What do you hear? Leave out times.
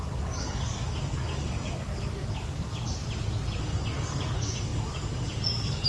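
Birds chirping in outdoor ambience over a steady low rumble: two runs of quick, high, falling chirps.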